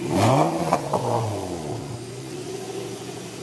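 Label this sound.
car exhaust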